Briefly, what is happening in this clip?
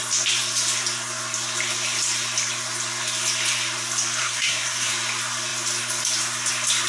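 Shower water spraying from a showerhead and splashing, a steady hiss with uneven splashes. A steady low hum runs underneath.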